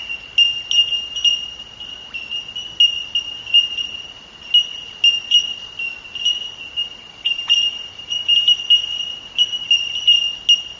Border Loop National Park, Nimbin, Bellbirds
A recording of bellbirds on the road driving through Border Loop National Park; an ancient caldera in the hinterland near Nimbin, Australia.